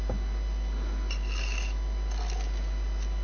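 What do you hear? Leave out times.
A small steel trowel scraping mortar against a brick's edge and joint in a few short strokes, over a steady low hum.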